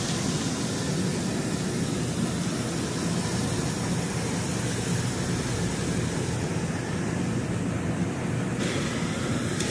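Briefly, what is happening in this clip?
Marinated flank steaks sizzling as they are laid on a hot commercial char-grill.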